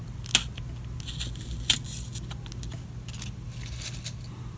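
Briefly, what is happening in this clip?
Scattered small clicks, ticks and light rustling from handling pins and paper strips on a Styrofoam spreading board, with a few sharper clicks.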